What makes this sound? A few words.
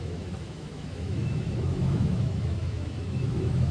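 rumble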